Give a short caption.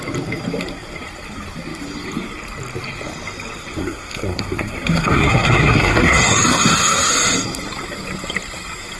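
Scuba diver's regulator underwater.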